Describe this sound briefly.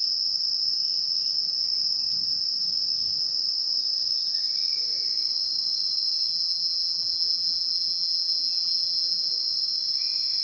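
Steady chorus of insects, a continuous high-pitched trill that holds at an even level.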